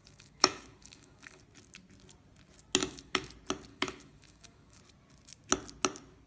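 A metal spoon knocking and scraping against a bowl while mashing boiled chana dal: sharp, irregular clinks, one about half a second in, a run of four quick ones a little after the middle, and three more near the end.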